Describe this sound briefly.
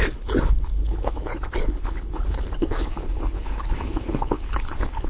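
Close-miked biting and chewing of braised pork head meat, a run of many irregular short clicks and smacks.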